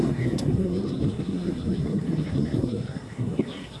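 Outdoor ballfield ambience: a noisy low rumble, loudest at the start, with a single sharp knock about half a second in and small birds chirping near the end.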